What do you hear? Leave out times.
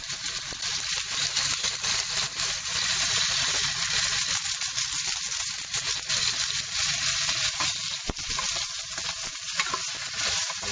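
Chicken pieces sizzling and crackling as they sauté in hot oil with garlic, onion and ginger in a pot, a steady frying hiss with scattered pops, being browned.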